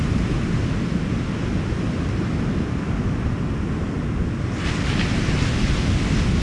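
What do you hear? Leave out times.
Wind buffeting the microphone in a steady low rumble over the hiss of ocean surf.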